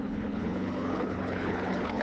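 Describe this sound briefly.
Quad (ATV) engine running steadily as the machine moves through brush, with branches scraping and cracking against it.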